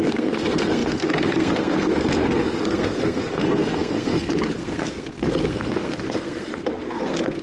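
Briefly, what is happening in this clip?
Mountain bike descending a rough enduro trail over roots and rocks: a constant rushing noise from the ride, broken briefly several times, with frequent knocks and rattles as the tyres and frame hit the obstacles.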